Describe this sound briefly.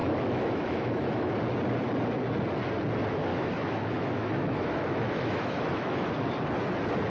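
A train running, a steady rolling noise that neither stops nor breaks.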